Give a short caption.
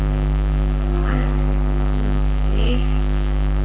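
Steady electrical mains hum, a low drone with a buzzy series of overtones, unchanging in level.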